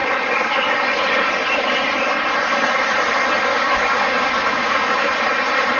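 Steady rush of flowing stream water, an even noise that does not change.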